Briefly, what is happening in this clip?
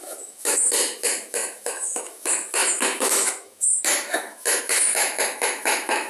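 Kitchen knife being drawn through a slab of set maria mole (gelatin coconut marshmallow) in an aluminium baking pan, making runs of rapid sticky clicks and scrapes.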